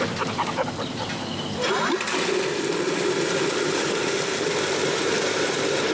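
Domestic fowl call in quick repeated notes, about five a second. About one and a half seconds in, water starts gushing from a spout into a metal enamel bucket as a steady rush, which cuts off abruptly near the end.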